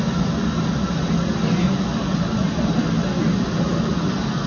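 Steady, continuous rumbling noise of a glassblowing hot shop's gas-fired furnace and glory-hole burners with their blowers running.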